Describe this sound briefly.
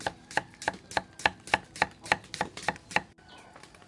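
Cleaver chopping through a green gourd onto a thick round wooden chopping block.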